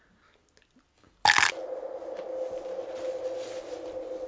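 One sharp crunch about one and a half seconds in as a breaded chicken nugget is bitten, followed by a steady hum.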